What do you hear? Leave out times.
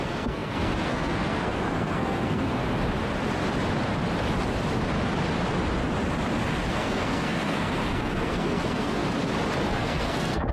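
Loud, steady rush of big-water whitewater rapids at about 8,000 cfs, with wind buffeting the microphone.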